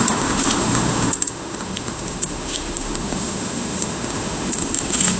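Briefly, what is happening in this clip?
Scattered small, sharp clicks and crackles from a miniature ceramic frying pan of French toast, in two clusters.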